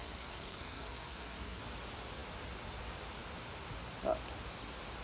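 Steady high-pitched drone of an insect chorus outdoors, with one short pitched blip about four seconds in.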